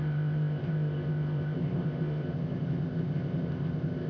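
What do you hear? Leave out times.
Steady cabin noise inside a Boeing 737-700 taxiing after landing: a constant low hum over an even rush of engine and air noise.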